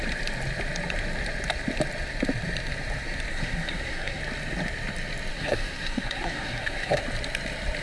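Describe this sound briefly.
Underwater ambience picked up by a camera in its waterproof housing.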